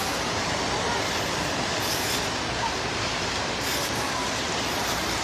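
Steady beach ambience: an even hiss of wind and small Gulf waves washing in, with no single event standing out.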